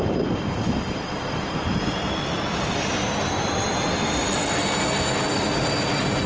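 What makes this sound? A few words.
diesel locomotive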